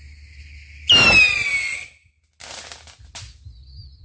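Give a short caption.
Stick rocket firework launching.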